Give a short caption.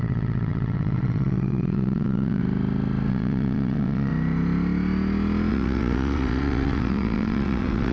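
Ducati Streetfighter V4's 1103 cc V4 engine accelerating hard from a stop.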